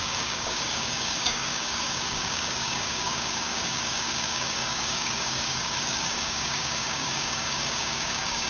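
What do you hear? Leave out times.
Dishes clinking and knocking as they are set down in a stainless-steel kitchen sink.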